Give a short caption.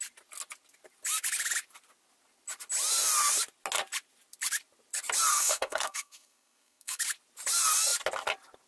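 Wooden boards and tools being handled on a workbench.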